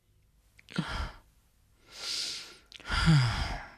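A man breathing out heavily in three breathy sighs, the last one voiced and falling in pitch.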